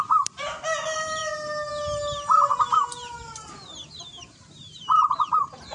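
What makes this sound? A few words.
dove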